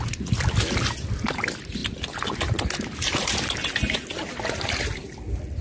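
Hands groping and splashing in shallow muddy water, with irregular wet squelches and small splashes of mud and water.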